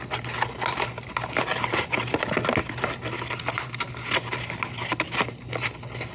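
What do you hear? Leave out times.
Paper crinkling and rustling as it is folded and creased by hand.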